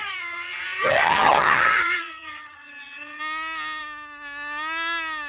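A man's voice giving two loud, pitch-swooping cries, then holding one long drawn-out note with a slight waver for about four seconds, like a fading wail.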